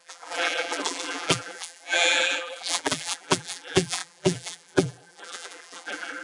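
Scraping and rustling as a hand rubs the soft, fibrous bark of a giant sequoia, then a run of footsteps on the forest floor, about two steps a second.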